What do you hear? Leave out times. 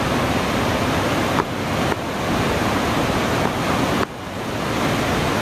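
Upper Linville Falls on the Linville River, a wide cascade over rock ledges into a pool, rushing in a steady, dense roar of falling water. There are a few brief dips in level.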